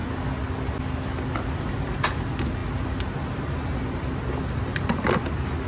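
A few light plastic clicks and taps from hands handling the battery's positive-post cap and cable: a single click about two seconds in, two more within the next second, and a quick cluster near the end, over a steady low hum.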